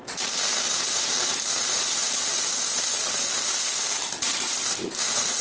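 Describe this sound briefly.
Wire-feed MIG welder arc crackling steadily as it lays weld on steel.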